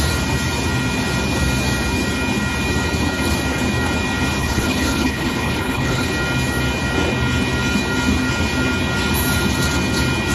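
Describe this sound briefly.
Union Pacific gravel and hopper cars rolling past a grade crossing: a steady rumble of steel wheels on the rails, with a few thin, steady high-pitched tones over it.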